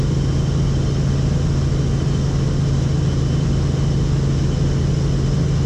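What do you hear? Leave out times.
Helicopter in steady flight: the rotor and engine make a loud, unchanging drone with a strong low hum and a faint high whine above it.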